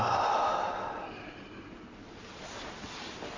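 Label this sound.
sigh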